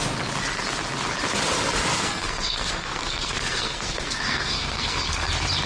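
Steady rain falling and dripping, with a bird chirping repeatedly in short, high calls from about two and a half seconds in.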